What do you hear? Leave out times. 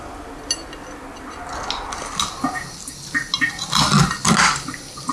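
Cutting the gills and guts out of a striped beakfish: a string of irregular crunching cuts, clicks and knocks of the blade and fish against the cutting board.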